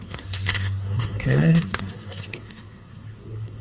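Light clicks and rattles of plastic blister packs of spinner lures being handled and swapped, several quick clicks in the first second, over a low steady hum.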